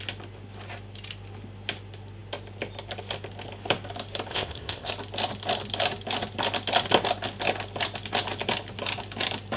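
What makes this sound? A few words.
screwdriver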